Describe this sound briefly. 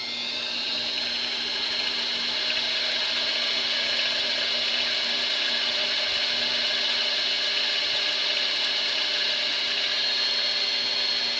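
Small CNC bench lathe: a sharp click.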